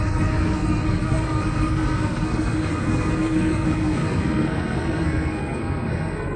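A passenger train passing close by at speed: two NR class diesel-electric locomotives running past, then the car-carrier wagon and stainless steel carriages rumbling over the rails. A steady hum from the locomotives fades about four and a half seconds in, leaving the wheel-and-rail rumble, which slowly eases.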